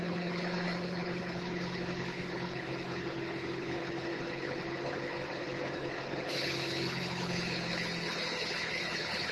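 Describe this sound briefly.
Sawmill saw running and cutting through a teak beam: a steady mechanical drone with blade noise.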